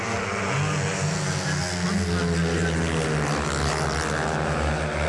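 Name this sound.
racing motorcycle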